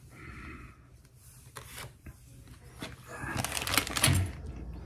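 Handling noise: rustling and light clicks as small objects are picked up and moved, busiest about three and a half seconds in.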